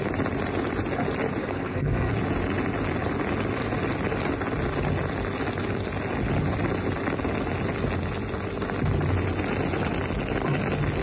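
Chicken livers simmering in their cooking liquid in a nonstick frying pan: a steady bubbling hiss. A wooden spoon stirring them knocks a few times against the pan, most sharply about two seconds in.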